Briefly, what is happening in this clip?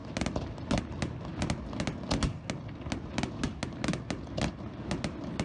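Aerial fireworks display: shells bursting in rapid succession with booms over a continuous low rumble.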